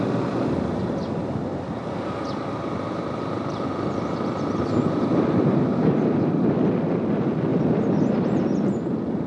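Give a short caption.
Steady engine and road noise of a moving vehicle, heard from on board as it drives along a paved road, with a faint steady whine above it.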